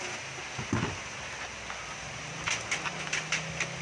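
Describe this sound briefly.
Cordless drill driving screws into a speaker cabinet's plastic corner protectors.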